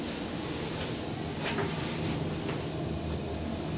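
2006 KONE MonoSpace machine-room-less traction elevator travelling down: a steady low hum and rumble of the ride heard inside the cab, with a few faint ticks.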